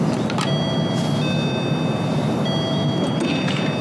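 Doorbell chime of an apartment intercom, a two-tone ding-dong rung twice, over a steady background hiss. A click comes near the end.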